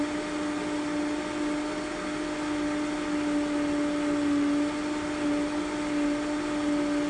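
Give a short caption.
Countertop blender running steadily at high speed, its motor giving an even hum of unchanging pitch as it purees a sauce of rolled oats and water.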